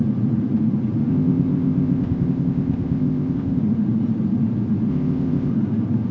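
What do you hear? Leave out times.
Steady cabin noise inside a Boeing 777-300ER airliner in flight: a deep, even rumble of airflow and engine sound with a faint high hum on top.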